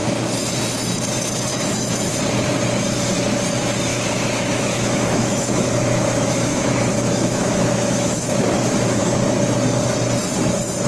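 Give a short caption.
Electric chicken-cutting machine with a circular blade running steadily: a loud, constant machine whine with one steady mid-pitched tone, and a few faint brief knocks as chickens are fed through and cut into pieces.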